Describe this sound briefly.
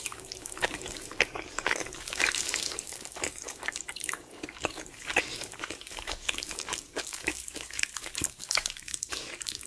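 Close-miked eating sounds: a person biting and chewing a sauce-coated dumpling and soft cheese-topped spicy noodles, a dense run of small wet mouth clicks.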